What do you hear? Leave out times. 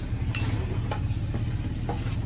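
Steel ladle clinking against a large steel pot and a ceramic bowl as broth is scooped and poured, several sharp clinks, over a steady low rumble.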